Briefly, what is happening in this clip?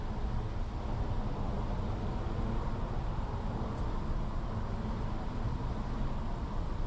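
Car engine and road noise, steady throughout.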